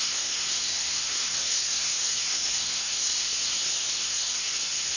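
Prestige Popular aluminium pressure cooker whistling: a loud, steady hiss of steam venting from under the weight valve. It is the sign that the cooker has come up to pressure, one of the whistles counted to time the cooking.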